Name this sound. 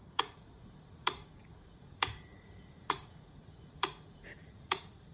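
metronome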